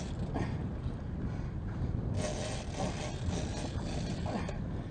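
Steady low rumble of the fishing boat's motor with wind buffeting the microphone, and a brief rush of hiss about two and a half seconds in.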